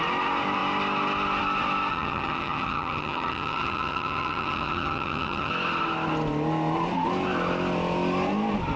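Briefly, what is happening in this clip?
FSO Polonez drift car with a Rover 1.6 engine, heard from inside the cabin while drifting: the engine revs rise and fall through the slides.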